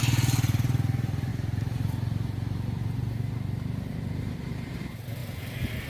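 A small engine running with a steady, low, pulsing drone. It is loudest at the start and slowly fades.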